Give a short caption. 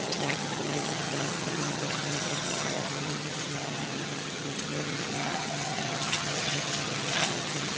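Steady low background rumble with faint, indistinct voices and a few small clicks.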